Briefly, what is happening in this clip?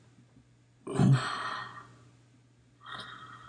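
A person's breaths and sighs close to the microphone, about five in all.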